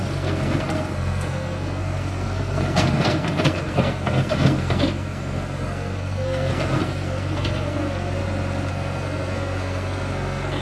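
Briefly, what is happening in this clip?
Compact crawler excavator's diesel engine running steadily, with the bucket scraping and knocking against broken asphalt and stones in several bouts.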